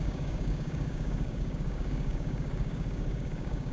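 Four-stroke Yamaha F25 outboard motor idling steadily, a low even running sound.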